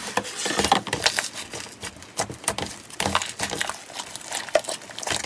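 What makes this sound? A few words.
slime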